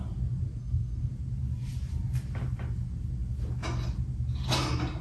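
A steady low hum with a few light clicks and knocks from handling things at a bathroom vanity, then two short rushing noises near the end.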